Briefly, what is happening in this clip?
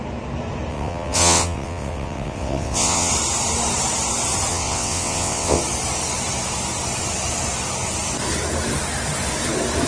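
Compressed-air spray gun hissing steadily as it sprays a coating onto a ceramic toilet. The hiss changes abruptly several times.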